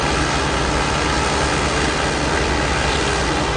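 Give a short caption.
Steady hum of idling heavy-vehicle engines, a constant low drone.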